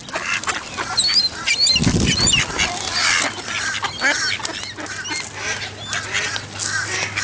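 A crowd of mallards quacking and jostling, with many quick sharp taps of bills pecking food off concrete and a short low muffled thump about one and a half seconds in.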